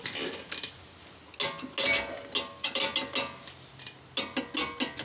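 Metal hand tools clanking and clinking: a run of sharp metallic knocks with a ringing tone, starting about one and a half seconds in.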